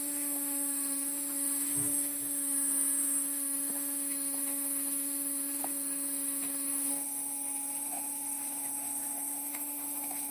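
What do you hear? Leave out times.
Small DC motor water pump running with a steady whine, fed from a 12 V step-down transformer.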